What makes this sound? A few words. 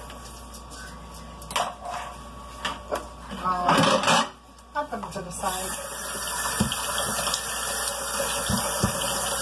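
dishes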